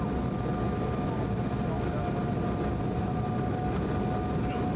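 Steady rumble of an Embraer 190's turbofan engines and rushing air, heard inside the cabin on final approach with the flaps extended, with a steady high whine running through it.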